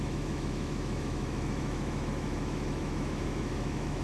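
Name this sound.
pile driver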